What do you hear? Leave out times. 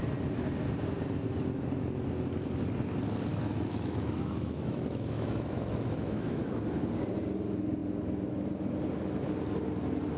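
Motorcycles riding past one after another in a procession, many engines running together in a steady low drone.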